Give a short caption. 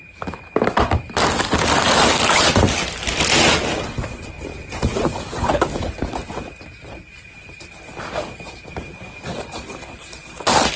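Rustling and crinkling of a cloth tote bag being shaken out and plastic-wrapped parcels being handled, in two louder bursts.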